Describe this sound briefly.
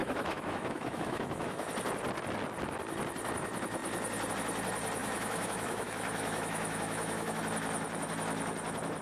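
Bell 212 helicopter running loud and steady.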